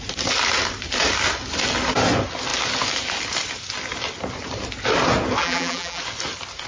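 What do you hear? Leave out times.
Chalk blocks coated in powdered pigment, crushed and crumbled between bare hands.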